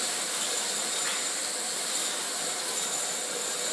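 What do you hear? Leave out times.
Industrial vacuum cleaner running steadily, its hose drawing cremated remains out of a cremation oven chamber: a rush of air with a high whine over it.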